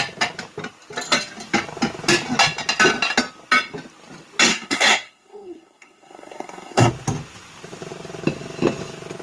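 Dishes and cutlery clattering in a kitchen: a rapid run of clinks and knocks for about five seconds, then a few single knocks later on.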